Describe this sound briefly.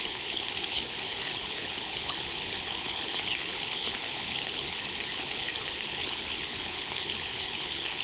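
Steady rain falling on water and ground, a continuous hiss with many small drop ticks scattered through it.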